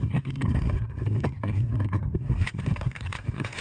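Fountain powerboat running flat out, heard from on board: a loud, steady low engine drone mixed with water noise and repeated short thumps as the hull slams across the waves. Near the end the boat hits a large wake and is thrown violently about.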